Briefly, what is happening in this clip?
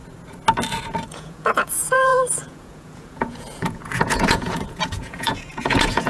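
Kitchen knife slicing green bell peppers into strips on a cutting board.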